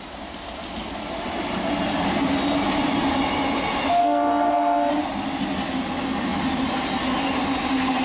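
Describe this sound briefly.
Indian Railways EMU local train passing close.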